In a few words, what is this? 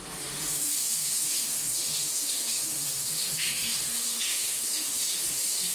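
shower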